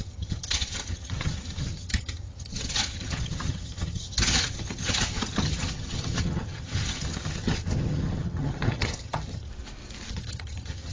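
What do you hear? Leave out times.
Glassy mute blocks of gym chalk, dusted with charcoal, being snapped and crumbled by hand. Crisp snaps and crunches come in an uneven run, with powdery crumbling between them.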